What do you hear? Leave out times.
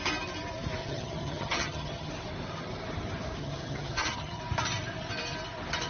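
Automatic toilet paper band saw cutting machine and its roll conveyor running.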